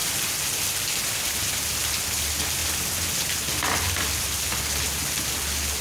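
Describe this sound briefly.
Steady rain-like hiss throughout. It is broken by a few short crinkles and rustles of plastic packaging being handled.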